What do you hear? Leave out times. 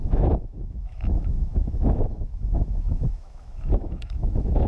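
Wind buffeting the camera's microphone in irregular loud gusts, with tall grass rustling and brushing past.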